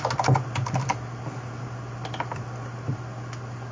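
Computer keyboard typing: a quick burst of keystrokes entering a number, then a few separate single clicks about two and three seconds in.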